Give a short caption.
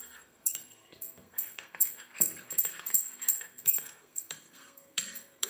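A steel spoon stirring thick semolina and yogurt batter in a plastic bowl, scraping and knocking against the bowl in quick, uneven strokes.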